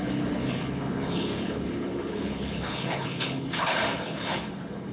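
A few sharp clicks and knocks at a wooden door with a metal lever handle, the loudest about four seconds in with a short ring, over a low steady hum that drops away about three seconds in.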